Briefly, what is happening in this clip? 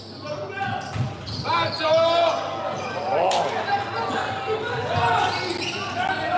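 Basketball bouncing on a hardwood gym floor during live play, with repeated short thuds, and players' and coaches' indistinct shouting. All of it rings with the echo of a large sports hall.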